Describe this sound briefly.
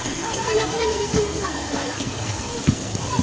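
Players calling out and chattering, with no clear words, during a basketball game on an outdoor court, with a few short thuds of the basketball.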